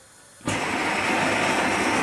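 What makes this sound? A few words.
belt sander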